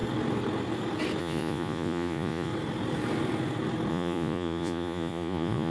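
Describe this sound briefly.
Steady mechanical drone, like a motor or engine running.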